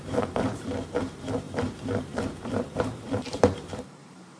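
A plastic hoop rattling against a wooden floor: quick, even clicks about four times a second that stop about four seconds in, then one sharp click near the end.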